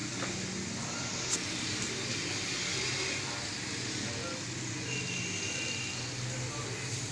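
Chicken pieces frying in hot oil in a karahi, the oil sizzling steadily as pieces are lifted out with a spoon, with a couple of light clicks of the spoon against the pan. A steady low hum runs underneath.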